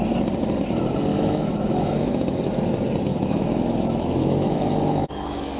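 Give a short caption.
The single-cylinder 50cc two-stroke engine of a 1985 Puch Maxi moped running under the rider.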